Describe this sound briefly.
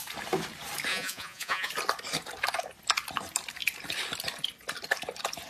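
A dog eating moist chopped meat and egg from a glass bowl: continuous wet chewing, smacking and slurping.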